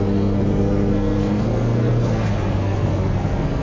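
Chrysler PT Cruiser GT's turbocharged four-cylinder engine and road noise heard from inside the cabin while accelerating at highway speed: a steady drone.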